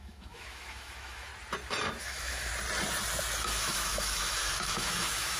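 Diced potatoes, peas and meat sizzling as they sauté in a stainless steel pan, stirred with a wooden spoon that knocks and scrapes against the pan. The sizzle is faint at first and grows louder after a sharp knock about one and a half seconds in, with a few lighter clicks later.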